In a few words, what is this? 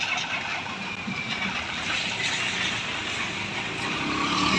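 truck engine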